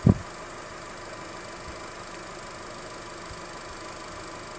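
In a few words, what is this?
rumble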